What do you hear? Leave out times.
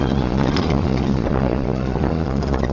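Roller coaster train running on its track: a steady rumble and rattle of the wheels under heavy wind noise on the microphone, with scattered clicks and knocks.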